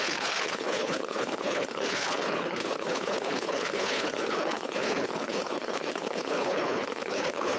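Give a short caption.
Fireworks display: a continuous barrage of aerial shells bursting, a dense run of rapid bangs and crackling with no gaps.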